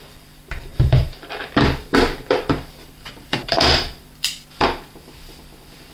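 Light clicks and knocks of handling on a cutting mat: a Super 8 film camera set down and a plastic precision screwdriver case handled as the screwdriver is taken out. About a dozen short sounds, the sharpest about three and a half seconds in.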